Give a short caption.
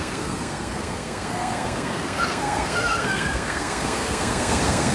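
Small surf waves breaking and washing up the sand at the water's edge.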